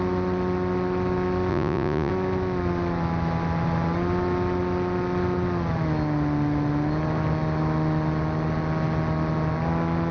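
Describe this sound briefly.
Motor and propeller of a BlueWing RC flying wing, heard from a camera mounted on the wing, running at a steady pitch over airy rushing.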